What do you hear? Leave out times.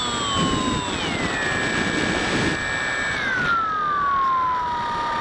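Electric motor and propeller of a Bixler 3 FPV model plane, heard from its onboard camera: a steady high whine under power that rises a little.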